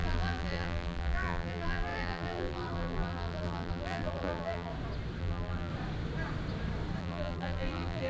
田中公有零售市場, Tianzhong Township - At the corner of the market
in the traditional market, Traffic sound
Changhua County, Taiwan, 6 April